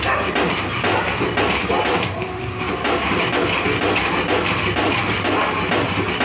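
Silicone spatula stirring a thick, thickening milk mixture in a nonstick kadai, scraping and knocking against the pan in repeated strokes about twice a second.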